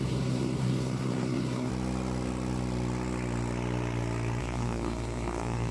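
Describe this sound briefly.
New Holland 3630 tractor's three-cylinder diesel engine running hard and steady under heavy load as it drags a disc harrow through soil, its pitch holding almost constant with only slight wavers.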